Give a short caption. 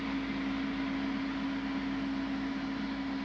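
Restored vintage Christie 6/12-volt battery charger running, its transformer humming steadily with a hiss over it.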